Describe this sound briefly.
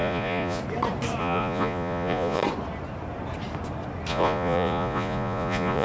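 Tennis rally on a hard court: sharp pops of the ball off racket strings and the ball bouncing on the court.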